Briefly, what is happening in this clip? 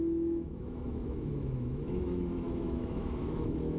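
Renault Clio 172 race car's 2.0-litre four-cylinder engine under hard driving, heard from inside the cabin. The newly fitted engine is held to 6000 rpm. The pitch climbs steadily through each gear and drops at the changes.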